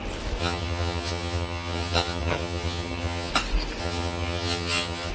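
A hand squeezing and kneading a wet batter of grated bottle gourd and rice flour in a stainless steel bowl. Quiet mixing noise with scattered light clicks and knocks against the bowl.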